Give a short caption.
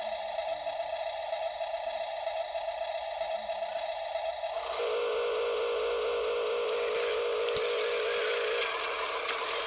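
Electric motors and gearboxes of a radio-controlled excavator whining steadily.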